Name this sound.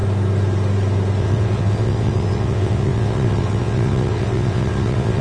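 machinery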